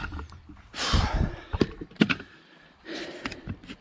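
A person climbing over a wire fence and picking up the camera. There is a rush of rustling with a low thump about a second in, then several sharp clicks and knocks.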